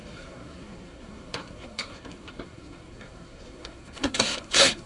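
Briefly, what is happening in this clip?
Light metal clicks and taps as the burner assembly's gas tube fittings are handled at the bottom of a gas water heater.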